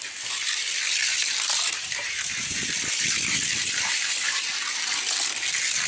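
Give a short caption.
Hot Wheels die-cast Ferrari Testarossa rolling down a gravity race track.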